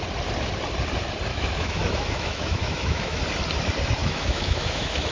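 Steady low rumble and hiss of outdoor noise, uneven from moment to moment, with no single clear event.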